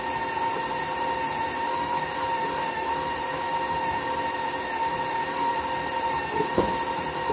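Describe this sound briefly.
Electric stand mixer running steadily with a high motor whine as it creams sugar and peanut butter.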